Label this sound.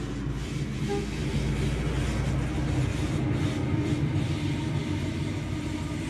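train whistle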